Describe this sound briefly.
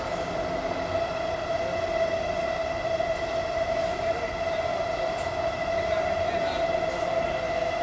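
Interior of an SMRT C751B metro train car running at speed through a tunnel: a steady rumble of the wheels and car with a constant whine underneath.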